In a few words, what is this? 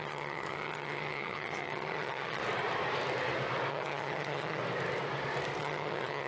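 diesel locomotive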